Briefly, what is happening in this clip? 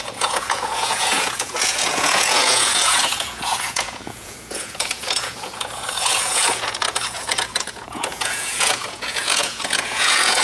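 Metal bolts being slid along the channels of an aluminium Ionic running board, scraping and clicking against the extrusion as they are pushed into evenly spaced pairs. Scattered sharp clicks, with a few longer scrapes as a bolt is pushed a long way down a channel.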